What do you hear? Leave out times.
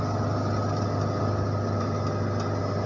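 Engine of a moving vehicle heard from on board, running at a steady cruising speed: an unchanging low drone with tyre and road noise.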